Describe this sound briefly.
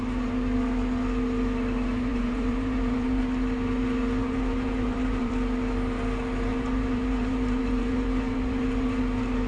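Forage harvester running steadily while cutting standing maize for silage, heard from inside the cab: a continuous machine drone with a strong low hum.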